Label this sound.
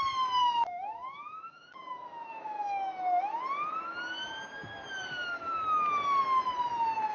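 police siren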